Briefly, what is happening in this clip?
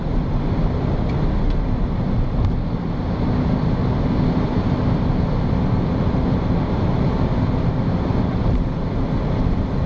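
BMW E46 330Ci's 3.0-litre straight-six running steadily at motorway speed, heard from inside the cabin: a constant engine drone under a loud, even rush of wind and tyre noise.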